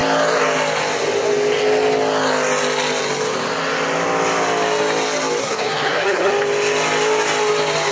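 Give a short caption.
Sport modified dirt-track race cars' V8 engines running around the oval. Several engines overlap in a steady, loud drone whose pitch rises and falls gently as the cars go by.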